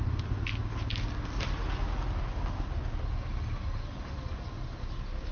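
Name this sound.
vehicle engine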